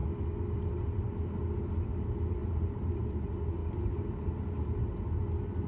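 Cabin sound of a Boeing 737 MAX 8 heard over the wing: its CFM LEAP-1B engines running with a steady low rumble and hum, with no spool-up, as the jet rolls along the runway.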